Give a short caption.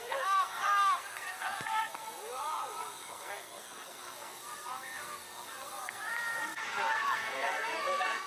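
Voices calling and shouting across an outdoor soccer pitch during play, several at once and not clearly worded. They come in bursts with quieter lulls in between.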